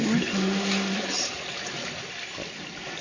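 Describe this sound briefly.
African bull elephants wading and drinking in a waterhole: water sloshing, trickling and splashing.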